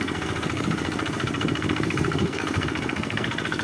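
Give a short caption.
Single-cylinder diesel engine of a G1000 two-wheel hand tractor running steadily under load with a rapid knocking beat while its iron cage wheels pull it through deep flooded paddy mud.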